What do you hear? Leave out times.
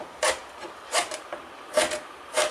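Chef's knife dicing tomato on a plastic cutting board.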